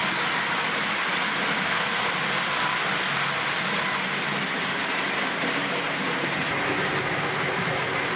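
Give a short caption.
Model trains running on metal track.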